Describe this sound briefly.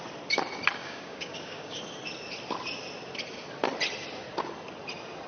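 A tennis serve and the rally after it on a hard court.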